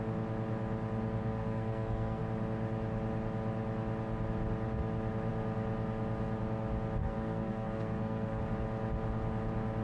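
Steady electrical hum with a stack of even overtones, unchanging throughout, with one faint tick about six and a half seconds in.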